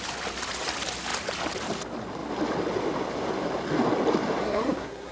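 Water splashing and sloshing, busy and crackly for about two seconds, then softer with a swell about four seconds in.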